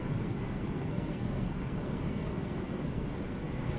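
Steady low rumble of room noise, with nothing else standing out.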